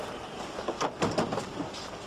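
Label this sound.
street ambience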